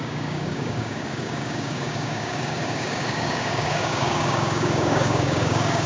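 Steady low engine hum of a motor vehicle, growing louder about four to five seconds in and then easing, as of a vehicle passing.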